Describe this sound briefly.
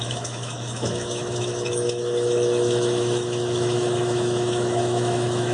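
Electrolux LT15F top-loading washing machine draining and spinning: a steady motor and pump hum over the rush of water.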